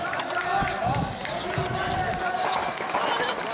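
Men's voices shouting and calling out over one another, unintelligible, with bursts of low rumble on the microphone in the first half.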